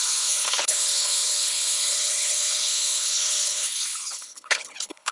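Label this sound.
circular saw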